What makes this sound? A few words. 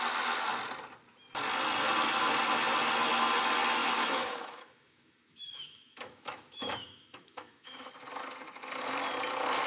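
power drill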